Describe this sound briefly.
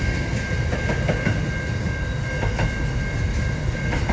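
Aurizon freight train wagons rolling past: a steady heavy rumble with sharp clicks of wheels over the rails.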